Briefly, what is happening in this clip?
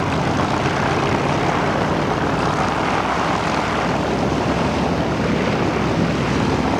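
Hawker Sea Fury's radial engine and propeller running steadily on the ground, the engine note holding even throughout.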